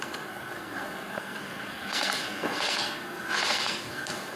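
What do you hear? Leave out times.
Airsoft guns firing short full-auto bursts.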